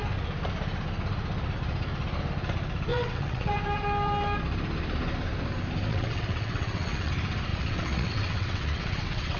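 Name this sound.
vehicle horn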